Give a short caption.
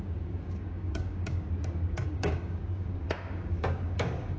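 Round perforated metal skimmer clinking and knocking against a stainless steel bowl as rice is scooped in.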